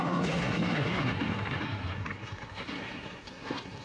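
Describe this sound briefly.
Battle gunfire: rapid machine-gun bursts and shots, sustained and loud.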